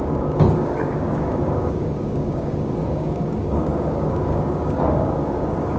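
Steady low hum inside an elevator car standing at its floor, with a faint knock about half a second in.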